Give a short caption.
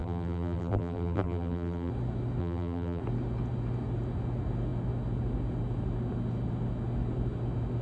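Ceiling fan running on high speed: a steady motor hum under an even rush of air.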